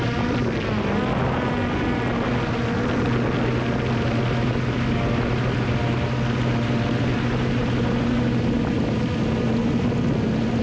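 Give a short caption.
Traxxas Aton quadcopter's propellers and motors whining steadily, heard close from the camera on the drone itself.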